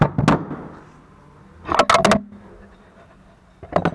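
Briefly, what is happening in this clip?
Metal knocks and clanks of a brake caliper and a caliper press tool being handled on a workbench.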